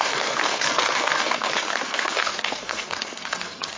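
Audience applauding, many hands clapping densely and then thinning out near the end.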